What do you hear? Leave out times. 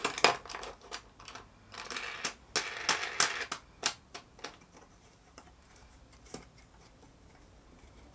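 Clicks, knocks and scraping of wooden clamp blocks and metal T-bolts being set in aluminium T-tracks on a plywood table.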